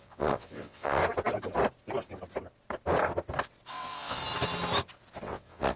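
Cordless drill/driver driving screws into a wooden frame in several short bursts, then a steadier run of about a second a little past the middle.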